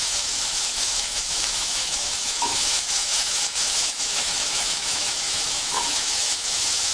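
Water-soaked potato pieces frying in hot ghee in a pan: a steady sizzling hiss with a few small pops, loud because of the water clinging to the potatoes.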